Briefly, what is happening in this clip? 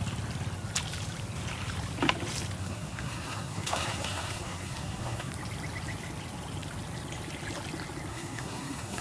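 A cast net being hauled back through the water by its hand line and lifted out, with water trickling and pouring off the mesh and a few small splashes, over a steady low hum.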